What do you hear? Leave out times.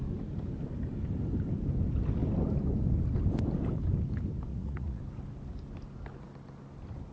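A motorboat running past a kayak: a steady low engine hum.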